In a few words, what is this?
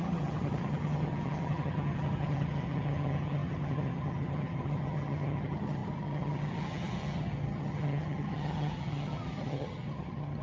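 bus engine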